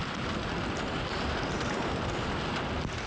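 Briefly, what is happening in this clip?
Steady rain falling.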